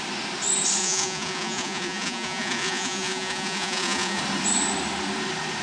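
Steady outdoor background noise with a low hum, and brief hissing swells about a second and about four and a half seconds in.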